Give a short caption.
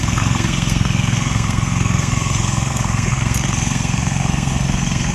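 A steady low drone, like a distant engine, runs under faint outdoor background noise, with a few soft clicks.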